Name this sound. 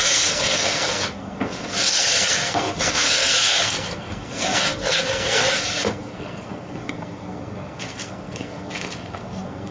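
handling noise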